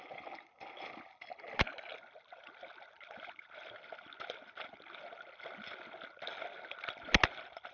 Općina Zadar, Croatia - Hydrophone Recording In Zadar, Croatia
Hydrophone recording from the full speed boat